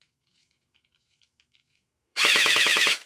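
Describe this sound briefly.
Rebuilt Splat-R-Ball gel blaster gearbox with metal gears and the stock spring, firing on full auto: the motor and gears cycle the piston in a rapid rattle.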